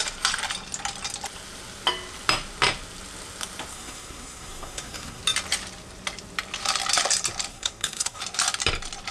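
Field snails sizzling in a stainless steel pot over a turned-up gas flame while a metal ladle stirs them, scraping the pot and clinking among the shells. The stirring is busiest near the end.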